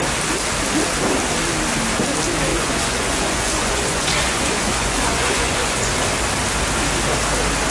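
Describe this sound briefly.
Steady rain falling, an even hiss.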